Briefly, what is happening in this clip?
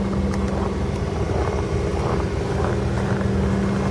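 A 2010 Dodge Journey's engine idling steadily with a low hum.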